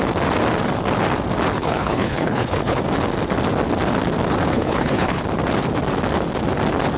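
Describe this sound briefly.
Wind rushing over the microphone held out of a moving train's window, with the train's own running noise underneath as a steady, unbroken rush.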